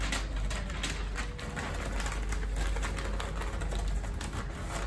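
Sheets of paper being crumpled and torn by hand: an irregular run of crackles and rustles.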